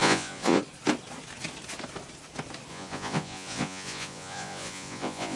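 Irregular sharp knocks and clicks, as of hard objects being handled; the loudest come in a cluster between about half a second and a second in, with lighter scattered ones after.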